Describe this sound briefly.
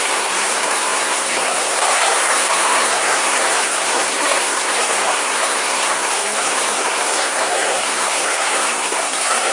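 Small, shallow stream rushing over rocks: a steady noise of running water.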